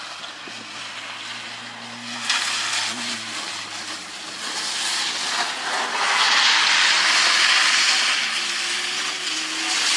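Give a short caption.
Rally car engine revving up and falling back again and again as it is driven hard around a loose, wet track.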